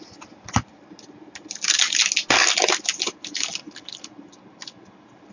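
Trading cards being handled: a stack flicked and slid through the hands with quick papery clicks and rustling, with one sharp tap of cards against the table about two and a half seconds in as the loudest sound.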